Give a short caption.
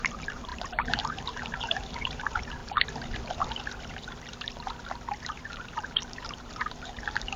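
Birdbath bubbler fountain trickling and splashing back into the bath water, faint and continuous, with a faint steady hum underneath.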